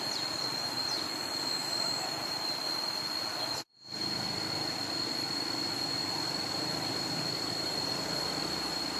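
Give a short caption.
Countryside ambience dominated by a steady high insect drone.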